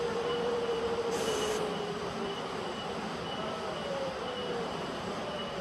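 Waterfall rushing steadily, with a long drawn-out tone sliding slowly down in pitch over the first few seconds and coming back fainter near the end. A faint high chirp repeats about once a second.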